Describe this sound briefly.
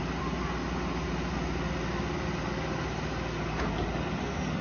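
Komatsu PC200 hydraulic excavator's diesel engine running under working load. Its steady low drone carries higher tones that come and go as the hydraulics work.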